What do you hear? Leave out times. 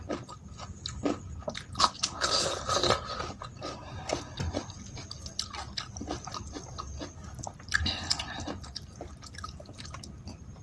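Close-miked eating: wet chewing and mouth clicks over mouthfuls of dal, rice and fried karela and potato, mixed with the squish of fingers working rice on a steel plate.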